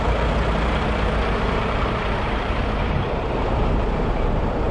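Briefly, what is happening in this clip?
A vehicle engine idling, a low rumble with a steady hum.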